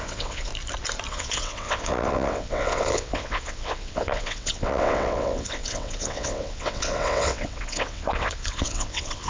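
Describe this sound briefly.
Close-miked chewing and biting of chicken and noodle soup, with wet mouth sounds and crunching. Many short, sharp clicks run through it, along with a few longer swells of noise.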